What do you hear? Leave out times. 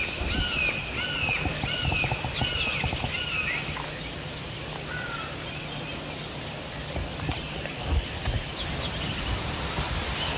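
Wild birds calling outdoors.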